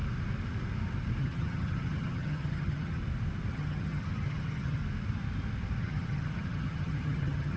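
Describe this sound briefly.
A large pack of motorcycles, a Honda Gold Wing 1800 among them, running at walking pace and idling. It is heard as a steady low rumble of many engines blended together.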